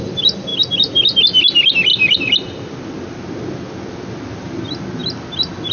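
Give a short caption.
Woodlark singing: two short, liquid phrases, each starting with spaced notes and accelerating into a fast run of downward-slurred notes.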